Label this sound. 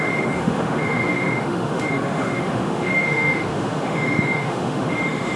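reversing alarm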